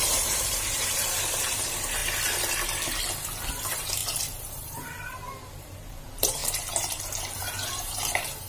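Water poured in a stream into a steel pot of hot prawn masala, splashing into the sauce. The pouring noise fades over the second half, and a single sharp knock comes about two-thirds of the way through.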